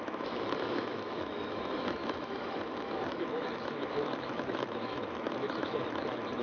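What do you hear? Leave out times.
Steady road and engine noise inside a car cruising on an expressway, with a faint voice underneath.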